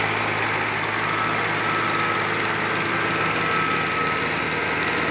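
Diesel engines of a Digitrac tractor and a Swaraj 855 tractor running under load, chained together and pulling against each other. The engine note holds steady, with no drop in revs.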